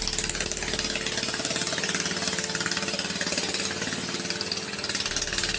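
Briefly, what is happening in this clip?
Motorboat engine running steadily, fast and rattly, over the rush of fast floodwater; the boat is pushing against a strong flood current that it lacks the power to beat.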